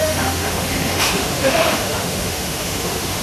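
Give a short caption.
A steady hiss, with scattered light clicks and knocks of hands working a small sampling valve and bottle, and faint voices in the background.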